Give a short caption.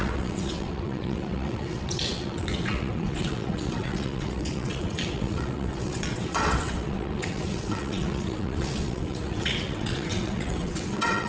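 People eating rice and egg curry with their bare hands: soft wet mouth and squishing sounds of fingers mixing rice and of chewing, with a few short sharp clicks.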